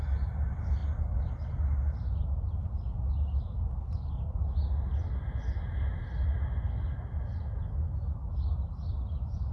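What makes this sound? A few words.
breathing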